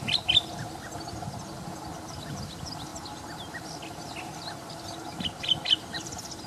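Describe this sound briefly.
Common bulbul singing.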